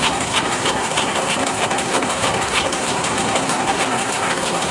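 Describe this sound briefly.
High-speed office photocopier running a copy job, with a steady mechanical whir.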